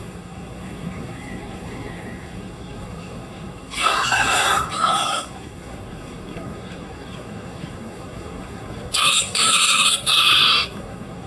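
Rooster crowing: a loud crow in three parts near the end, after a shorter, lower call about four seconds in.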